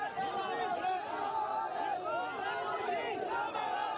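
A large crowd of many voices shouting and calling out at once, loud and continuous, with no single speaker standing out.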